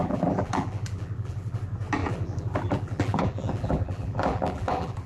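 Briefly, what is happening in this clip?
Screwdriver clicking and scraping as screws are worked out of a plastic TV back cover, with knocks from hands on the cover, over a steady low hum.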